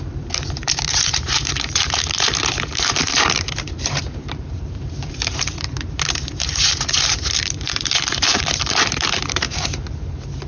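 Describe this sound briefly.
2023 Topps Heritage High Number baseball card packs being torn open by hand, their wrappers crinkling.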